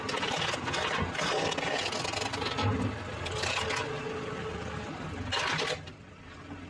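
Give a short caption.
Plastic toys and bottles cracking and crunching under a rolling car tyre: a long stretch of crackling.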